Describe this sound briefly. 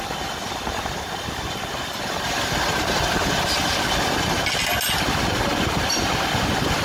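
Workshop noise.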